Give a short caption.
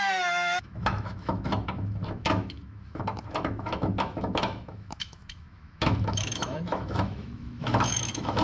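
A small cordless cutoff tool whines as its wheel grinds slots into a steel bolt.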